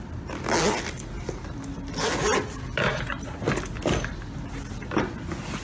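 Zipper of a Vuzix smart-glasses carry case being drawn along, followed by a few light knocks and rustles as the boxed case is handled and set down into a foam-lined hard case.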